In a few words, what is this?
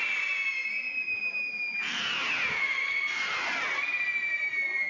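firework rocket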